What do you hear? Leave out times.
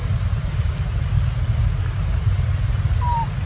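Forest ambience.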